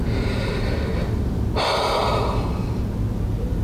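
A woman's breathing: a faint breath early on, then a louder, rushing breath about two seconds in that lasts under a second.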